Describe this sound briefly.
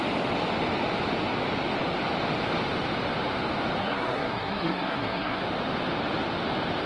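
Ocean surf breaking and washing over rocks: a steady, continuous rush of waves and churning foam, with no single crash standing out.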